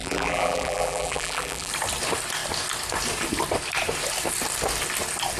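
Grilled beef intestines and tripe sizzling in a hot metal tray, a steady hiss with frequent crackles and pops of fat. Chopsticks click against the tray as the food is stirred and picked up.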